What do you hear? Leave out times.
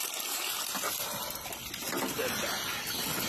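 Catfish thrashing and splashing in a hoop net held over the water.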